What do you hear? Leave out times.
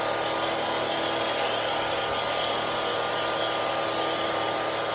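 Pressure washer running, its motor's steady whine under the hiss of ceramic foam spraying from a snow foam lance onto a car.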